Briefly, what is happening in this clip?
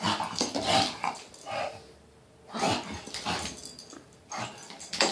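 An English bulldog snorting and grunting as he noses a rubber Kong toy around a hard floor.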